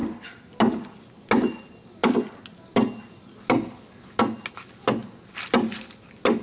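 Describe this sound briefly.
Adze chopping into the wooden hull of a dugout canoe as it is hollowed out.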